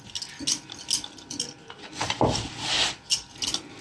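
A rolling pin rolling out a stuffed paratha on a round board, with bangles on the wrists clinking in light, irregular taps and a louder knock about two and a half seconds in.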